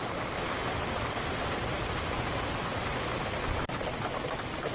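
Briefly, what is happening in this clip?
Steady added rain-sound recording: an even hiss of falling rain.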